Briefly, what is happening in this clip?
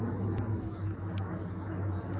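Jet airliner passing overhead, its engines making a steady low drone.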